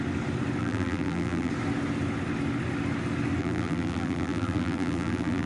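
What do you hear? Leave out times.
Engine of a drum concrete mixer running steadily while concrete is mixed and poured.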